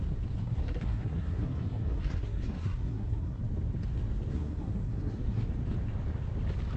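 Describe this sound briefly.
Wind buffeting the microphone of a camera on a moving bicycle, a steady loud low rumble, with a few faint brief higher sounds mixed in.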